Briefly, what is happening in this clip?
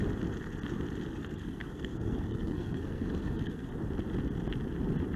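Steady low rumble of wind on the microphone mixed with a kickbike rolling over a dirt and gravel trail.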